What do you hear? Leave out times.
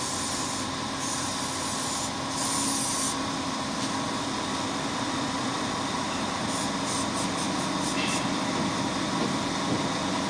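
Truck brake work.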